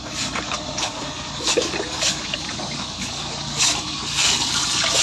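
Broom bristles sweeping a wet concrete floor in short repeated strokes, about one every half second to second, growing louder near the end.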